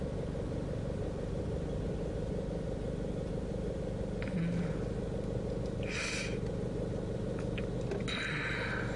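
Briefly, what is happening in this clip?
Car engine idling, heard from inside the cabin as a steady low hum.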